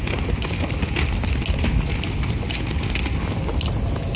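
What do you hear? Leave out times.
A loaded folding wagon rolling along a concrete path: a steady low rumble from its wheels with irregular clicks and rattles from the wheels and the gear piled on it.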